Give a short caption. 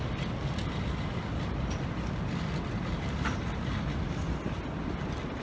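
Busy city-street ambience: a steady low rumble of traffic with passers-by talking and scattered short knocks and clatters.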